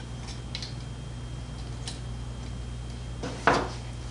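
Light metallic clinks and taps of small hand tools being handled on a workbench, with a louder knock and brief clatter about three and a half seconds in as something is picked up from the desk. A steady low hum runs underneath.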